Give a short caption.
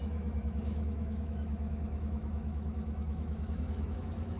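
Union Pacific diesel locomotive engines running with a deep, steady rumble as the locomotives move slowly past and away, the sound slowly fading.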